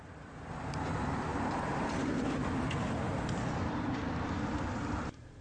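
Road traffic noise, a steady rumble that swells as if a vehicle is passing by, with a few faint clicks; it cuts off abruptly near the end.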